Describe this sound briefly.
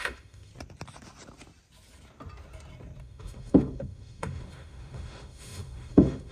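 Hand tools and engine parts being handled at a car's thermostat housing and upper radiator hose.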